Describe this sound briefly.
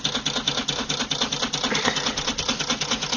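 Homemade dot matrix pen printer built from CD drive mechanisms, driven by stepper motors, running as it prints. It gives a steady buzzing tone.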